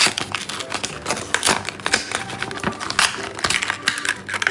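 Stiff clear plastic blister packaging crinkling and crackling in irregular sharp snaps as a My Little Pony Cutie Mark Crew plastic capsule is worked out of its card backing.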